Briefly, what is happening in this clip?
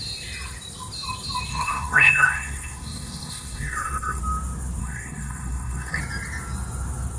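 Several birds calling and chirping, many short repeated calls overlapping.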